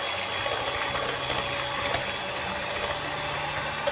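Electric hand mixer running steadily, its beaters whipping egg whites with cream of tartar into a foam for meringue. A steady motor whine with scattered rattling clicks from the beaters in the plastic bowl.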